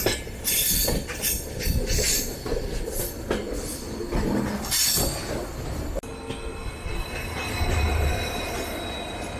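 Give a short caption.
Passenger train running on a winding mountain line, wheels squealing on the curves in high steady tones over the rumble and clatter of the wheels on the rails.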